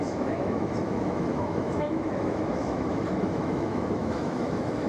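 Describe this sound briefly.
Southeastern electric multiple-unit passenger trains moving along the platform at close range: a steady loud rumble of wheels on rails.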